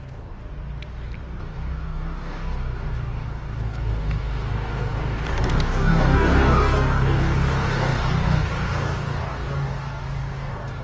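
A motor vehicle passing on the street: its low engine hum and tyre rush swell to a peak about five and a half to six and a half seconds in, then fade. Faint sharp clicks of a cat crunching dry kibble close by sound over it.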